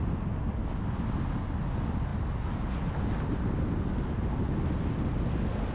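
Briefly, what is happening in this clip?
Steady wind and road noise from a car driving along a city street, with wind buffeting the microphone: a constant low rumble with no distinct events.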